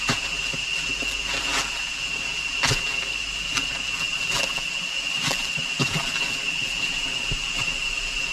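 Footsteps on a rainforest trail, a sharp step or knock every half second to a second, over a steady high-pitched insect drone.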